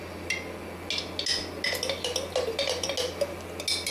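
A spoon scraping and clinking against the inside of a glass jar while scooping out garlic-ginger paste: a string of short, irregular clinks. A steady low hum runs underneath.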